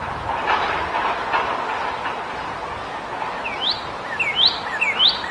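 Male northern cardinal singing: in the second half, a quick run of four whistled notes, each sliding sharply upward and followed by a short lower note. Behind it runs a steady background noise.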